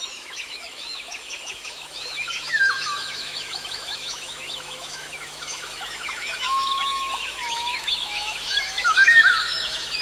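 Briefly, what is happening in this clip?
A chorus of many birds calling at once: overlapping chirps, gliding whistles and trills.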